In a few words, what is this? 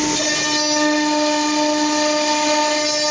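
CNC router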